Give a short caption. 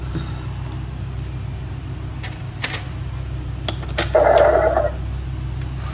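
A plastic Godzilla coin bank handled and a coin set on its tray: scattered light clicks and taps.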